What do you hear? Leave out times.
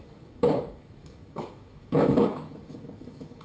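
A half-face respirator mask and its straps being handled and fitted: a handful of short rustles and knocks.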